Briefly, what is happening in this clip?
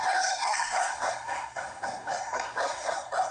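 Three-week-old American Bully puppies yipping and whining.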